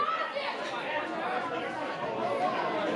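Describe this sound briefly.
Many voices of a ringside crowd in a hall, shouting and talking over one another without a break, with a few short sharp knocks among them.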